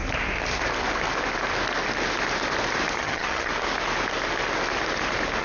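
Audience applauding: many hands clapping, starting suddenly and holding steady.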